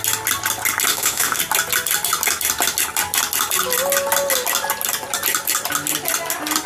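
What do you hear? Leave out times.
Raw eggs with salt being beaten by hand with a metal spoon in a plastic bowl: a fast, even run of clicks as the spoon knocks against the bowl.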